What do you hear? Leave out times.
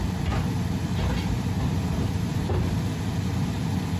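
Kitchen cookware clattering off-camera as someone looks for a lid for a frying pan: irregular sharp knocks and clinks of pans and lids, about nine in all, over a steady low hum.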